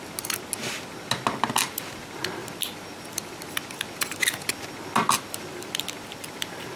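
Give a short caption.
Irregular light metallic clicks and taps of tweezers working inside a brass lock cylinder, drawing out the small driver pins and setting them down on a plastic pin tray.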